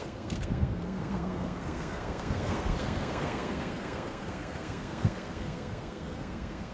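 Sea waves washing on the shore, with wind rumbling on the microphone. A single brief knock comes about four and a half seconds in.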